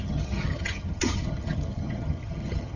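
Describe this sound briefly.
Wet mouth sounds of a man eating tender braised pork and rice with his fingers: scattered lip smacks and clicks as he chews.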